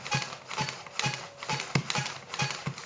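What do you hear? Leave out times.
Hand air pump worked in fast, even strokes, each with a rush of air, pumping up the pressure bottle of a toy air-engine car. A few clicks and a short rustle come first.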